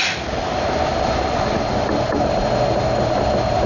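Homemade 18-jet aluminium-can alcohol stove burning steadily inside a windscreen under a pot of water: a soft, even rushing, with two faint ticks about two seconds in.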